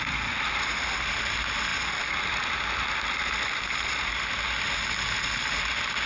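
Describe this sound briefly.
Steady wind rushing over the skydiver's camera microphone during a descent under an open parachute.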